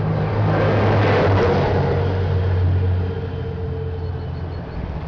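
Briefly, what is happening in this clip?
Heavy vehicle's engine passing by.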